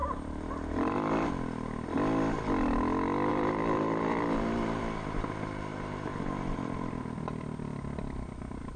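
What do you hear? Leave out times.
KTM motorcycle engine revving.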